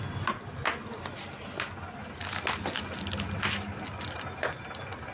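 Handling noise: a handful of sharp clicks and light knocks at uneven intervals, as boxes and packets are picked up and moved about, over a faint low hum.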